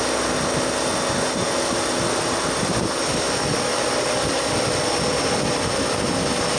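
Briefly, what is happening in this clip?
Electric RC helicopter (Ikarus Eco 8) flying: a steady motor and gear whine with rotor noise. Strong gusty wind buffets the microphone with irregular rumbles.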